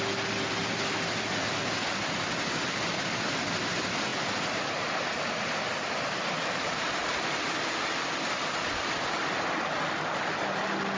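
Steady rush of water pouring over rocks from a waterfall and small cascading stream.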